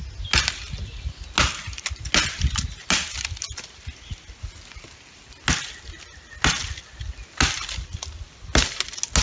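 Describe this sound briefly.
A homemade knife chopping into the base of a thin sapling.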